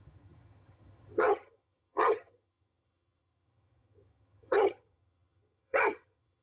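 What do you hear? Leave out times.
A dog barking.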